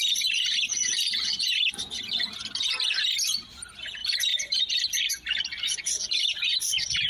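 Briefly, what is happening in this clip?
A caged flock of budgerigars chattering and chirping nonstop, a dense, high-pitched warbling mix of many birds at once.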